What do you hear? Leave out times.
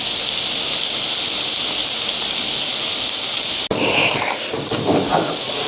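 Chadol fried rice sizzling and crackling in a hot stone pot on a tabletop burner as the rice crusts into crispy nurungji on the bottom.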